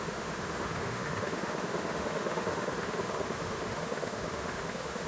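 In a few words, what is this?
diesel locomotive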